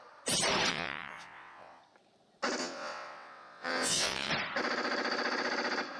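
Staged gunfire: three separate loud shots, each ringing out and dying away, then a rapid burst like automatic fire lasting about a second, near the end.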